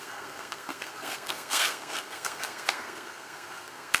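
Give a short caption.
Cardboard box and clear plastic blister tray of a trading-card collection box being handled and pried open.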